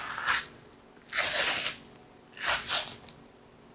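Silver skin being peeled off a rack of pork back ribs with a paper towel: three short, quiet tearing rips about a second apart.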